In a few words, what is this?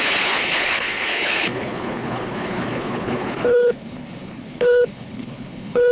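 radar beep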